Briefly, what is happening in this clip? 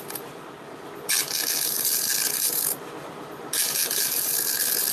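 MIG welder laying a bead along a crack in a steel Eaton rear axle housing, the crack that was leaking gear oil.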